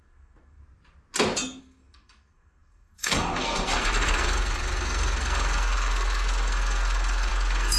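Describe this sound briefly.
Renault 70-34 tractor's Perkins diesel engine being started on the starter for the first time after a clutch replacement.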